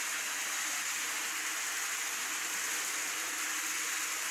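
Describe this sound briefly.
Steady rushing hiss of an N-scale model train running on plastic track, with a faint steady hum underneath.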